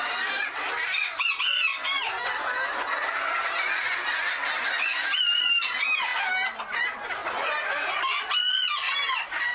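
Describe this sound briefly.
A flock of Silver Duckwing Phoenix bantam chickens clucking and calling over one another without a break, with roosters crowing several times.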